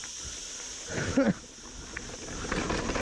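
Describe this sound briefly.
Mountain bike rolling down a rough trail.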